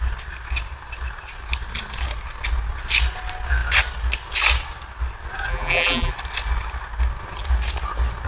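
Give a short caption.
Kitchen knife peeling the dry, papery skin off a red onion: a few faint crisp snips and crackles spread apart.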